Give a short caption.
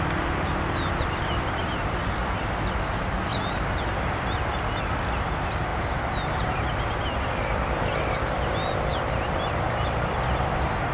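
Rural dawn ambience.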